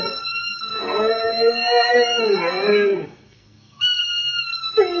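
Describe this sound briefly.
Siberian husky howling along with a toy trumpet.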